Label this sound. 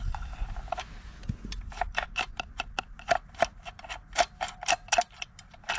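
chainsaw parts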